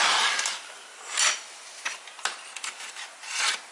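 Hands handling a wooden toy workbench: wooden parts rubbing and knocking, with a few sharp wooden clicks.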